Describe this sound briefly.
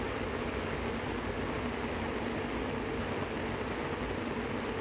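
Gas-turbine jet boat running at high speed, heard from on board: a loud, steady, unbroken roar of engine, jet and rushing air.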